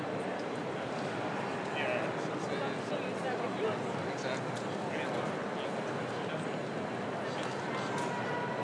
Sounds from the Moynihan Train Hall at New York Penn Station.
United States, 26 February 2022